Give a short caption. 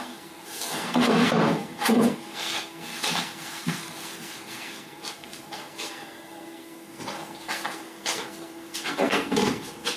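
Someone rummaging in a low wooden kitchen cabinet, taking out stored items.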